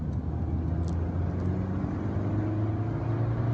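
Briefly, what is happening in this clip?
In-cabin sound of a 2013 MINI John Cooper Works' turbocharged four-cylinder engine and road noise at track speed.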